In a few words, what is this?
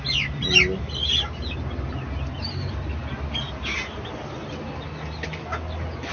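chicken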